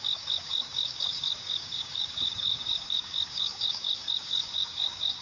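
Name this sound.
cricket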